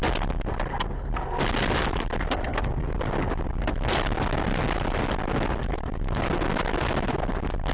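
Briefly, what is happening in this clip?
A car rolling over, heard through a dashcam's microphone: a steady rumble.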